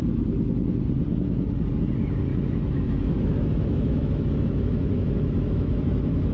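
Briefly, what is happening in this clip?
Several Yamaha sport motorcycles idling together, a steady, loud, low engine sound.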